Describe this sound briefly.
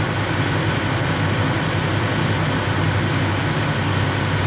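Heavy diesel engines of a Volvo EC950E crawler excavator and a Cat 772G haul truck running steadily, a low even drone.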